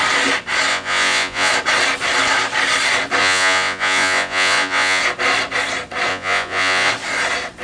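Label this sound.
diamond hone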